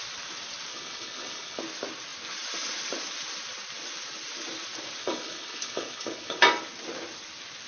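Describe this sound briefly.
Egg and sliced pork sizzling in hot oil in a wok, stirred and scraped with a wooden spatula.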